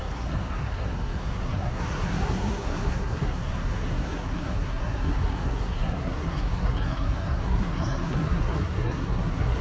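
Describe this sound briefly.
Busy city road traffic, a steady mix of car and bus engines and tyre noise.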